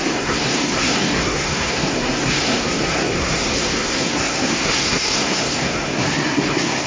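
Steady, loud mechanical running noise with a strong hiss from an automatic servo-hydraulic square-tube bending machine at work, with no distinct strokes or clanks.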